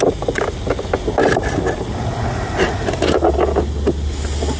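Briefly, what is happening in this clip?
Hands fitting a LiPo battery pack into an RC boat's plastic hull.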